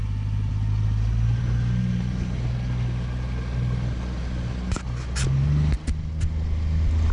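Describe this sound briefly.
A small boat's outboard motor running under way, a steady low rumble.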